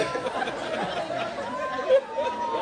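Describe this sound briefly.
Several voices talking over one another.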